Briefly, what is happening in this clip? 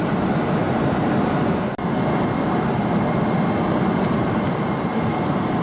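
Steady rushing noise inside the cabin of a Boeing 777-300ER in flight: airflow and engine noise heard from a window seat.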